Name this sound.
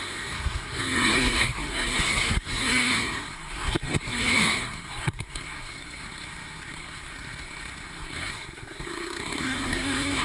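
dirt bike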